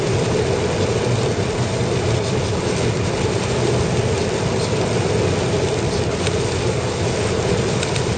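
Steady road noise of a car driving on a wet highway, heard from inside the cabin: an even low hum of engine and tyres with the hiss of the wet road surface.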